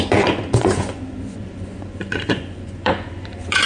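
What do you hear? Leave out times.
Chunky plastic toy building blocks handled and snapped together by hand to build a toy train.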